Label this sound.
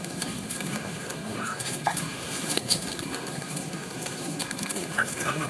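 puppy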